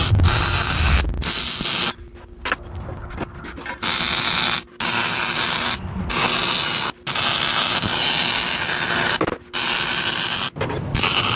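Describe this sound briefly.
Arc welding on steel square tubing: a few light taps.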